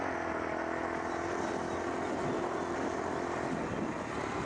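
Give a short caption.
Small motorcycle engines running while being ridden, among them a Suzuki DS80's two-stroke single.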